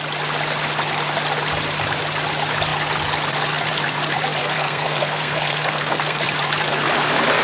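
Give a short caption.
Mountain stream rushing over boulders.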